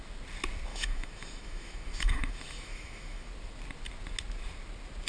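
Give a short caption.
A knife working a notch into a wooden fire board.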